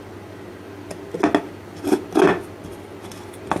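A few short knocks and clicks of a blender jar being handled and set against hard surfaces, the loudest about two and a half seconds in, over a low steady hum.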